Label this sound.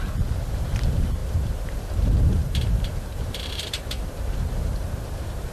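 goose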